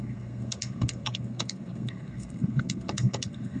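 Calculator keys being pressed to work out a sum: an irregular run of faint key clicks in two bunches, with a short pause between them.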